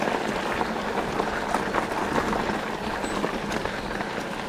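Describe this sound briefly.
Electric mountain bike being ridden on a rough trail: a steady rush of tyre and wind noise, with scattered sharp clicks and rattles.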